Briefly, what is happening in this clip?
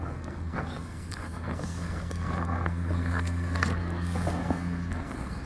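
Rubber rain boots squelching and sloshing in thick, wet mud as the feet shift in a puddle, with small sucking and splatting sounds.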